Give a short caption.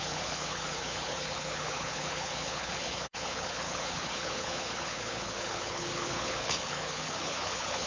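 Portable band sawmill running steadily, its engine-driven saw head sawing a board off a squared log. A few brief higher squeals come through, and the sound drops out for an instant a few times.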